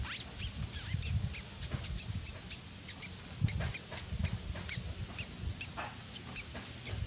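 A bird's rapid, short high-pitched chirps, several a second at an uneven pace.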